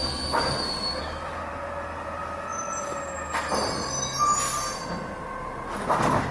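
Automated side-loading garbage truck running slowly, with a steady low engine hum and high held squealing tones. Two short knocks, about three and a half and six seconds in, are the loudest moments.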